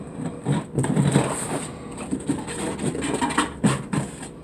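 Packing tape being pulled and peeled off a cardboard box, with irregular scratching and rustling of tape and cardboard under the hand and a few small clicks.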